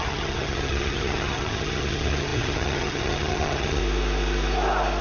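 Steady electrical hum with a stack of level buzzing tones over a faint hiss. Near the end, the voices of a large crowd swell in.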